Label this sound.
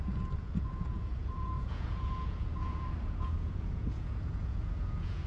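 backup alarm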